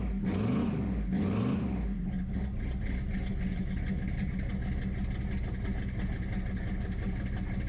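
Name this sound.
car engine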